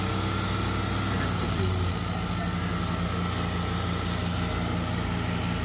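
Diesel engines of two 480 tractors running hard under heavy load as they pull against each other, a loud steady drone. The engine note shifts about two seconds in.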